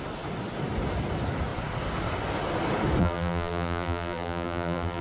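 Strong wind buffeting the microphone over rough sea surging and breaking on rocks. A sharp low thump stands out a little past halfway through.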